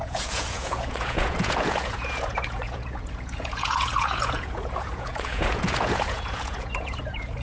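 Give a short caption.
Dry sand and cement are scooped with a small spoon and poured from miniature pails into a toy concrete mixer's can drum, a rustle in stretches with small clinks and knocks.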